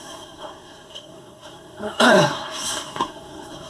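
A man's single loud cough about two seconds in, among faint rustles and ticks from a vinyl record's paper sleeve being handled.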